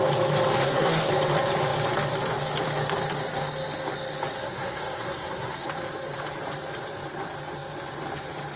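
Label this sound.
chicken plucker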